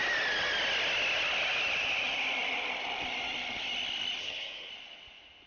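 Loud, harsh noise effect that starts abruptly, holds steady for about four seconds, then fades away.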